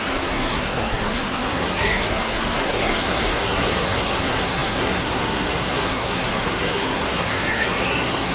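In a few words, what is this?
outdoor ambience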